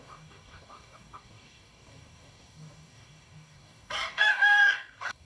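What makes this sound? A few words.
rooster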